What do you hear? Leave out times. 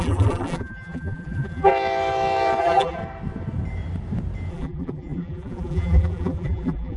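Diesel freight locomotive air horns sounding a series of blasts across several short clips.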